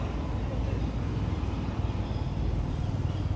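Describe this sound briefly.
Steady low rumble of outdoor background noise, without distinct knocks or rhythm.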